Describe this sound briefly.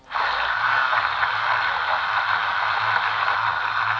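Twin small 130-size electric motors of a toy RC boat running, a steady buzzing whir mixed with water noise.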